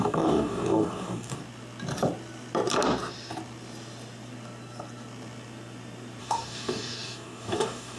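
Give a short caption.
Hand work on a small wooden model wheel: round wooden toothpicks being pushed into the hub holes and trimmed off with a small blade. It comes as short bouts of scraping and rubbing on wood, broken by several sharp clicks and knocks on a plastic cutting board, over a faint steady low hum.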